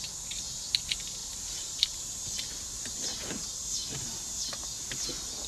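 Light scattered clicks and rustling of plastic wiring-harness connectors and wires being handled and pushed together, over a steady background hum.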